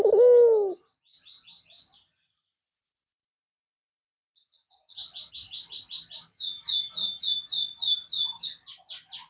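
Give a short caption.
A white (albino) Barbary dove, known in Indonesia as a puter, giving three loud drawn-out coos with an arched pitch.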